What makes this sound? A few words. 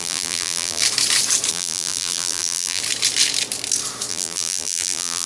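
pepper grinder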